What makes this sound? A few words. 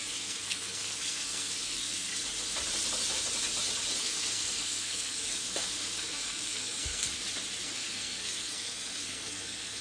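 frying pan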